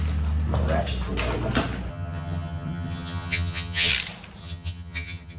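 Light metallic clinks and rattles of tools and brake hardware being handled at a car's front brake caliper, with a louder short scrape about three and a half seconds in. A steady low hum runs underneath and cuts off about four seconds in.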